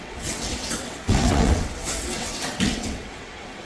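Several knocks and thuds from things being handled. The loudest and deepest comes about a second and a quarter in, a smaller one near three seconds.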